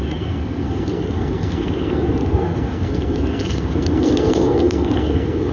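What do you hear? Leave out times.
Bird calls.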